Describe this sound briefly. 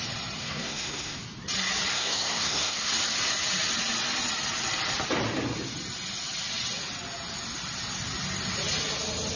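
Hypertherm plasma torch on a CNC cutting table cutting metal plate: a loud, steady hiss of the plasma arc.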